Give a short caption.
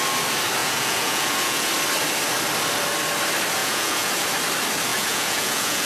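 Julun SPG automatic granite polishing machine running: a steady rush of water and stone slurry pouring through the machine, with faint steady tones from its polishing heads.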